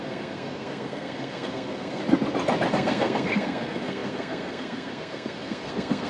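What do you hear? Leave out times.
Freight train of boxcars and refrigerator cars rolling past close by, with steel wheels clicking over the rail joints.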